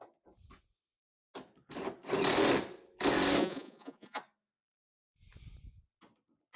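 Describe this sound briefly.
Cordless DeWalt impact driver with a socket extension running bolts down in short bursts, four in all, in two pairs. Light clinks of tools and parts come between the bursts.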